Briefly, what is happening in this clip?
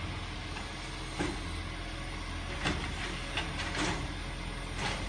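Garbage truck's diesel engine running steadily at a distance, with sharp clanks and knocks from time to time as it works through the kerbside bins.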